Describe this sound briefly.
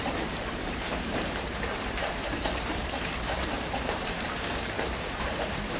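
Heavy rain falling steadily: an even hiss with many scattered sharp taps of drops.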